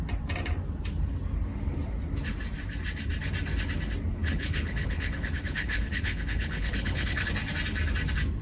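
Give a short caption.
Large watercolour brush scrubbing dark paint onto watercolour paper in rapid, rhythmic strokes. It comes in two spells.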